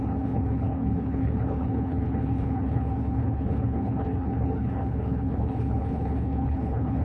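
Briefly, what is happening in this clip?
Irisbus Citelis 18 articulated bus's IVECO Cursor 8 diesel engine running steadily under way, a continuous drone with a steady whine.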